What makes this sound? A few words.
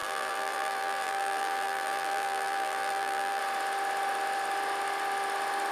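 film projector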